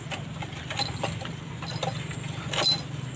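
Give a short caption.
Hands working at a plastic quail trap cage and its mesh compartment: scattered light clicks and rustles.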